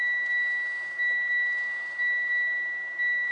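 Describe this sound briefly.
A few clicks.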